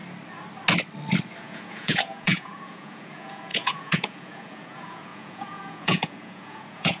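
Computer keyboard keys being typed: about a dozen separate sharp clacks at irregular intervals, some in quick pairs, as figures are entered into a form.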